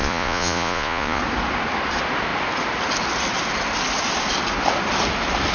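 Steady outdoor background noise with a low rumble, like distant street traffic, and a few faint clicks.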